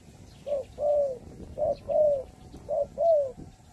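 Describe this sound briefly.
Dove cooing.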